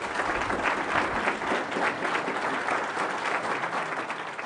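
Audience applauding steadily after a speech, fading down near the end.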